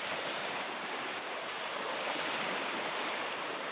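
Small lake waves washing steadily, heard as a constant hiss with no distinct single splashes.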